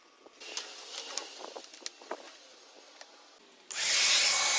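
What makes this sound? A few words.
vacuum cleaner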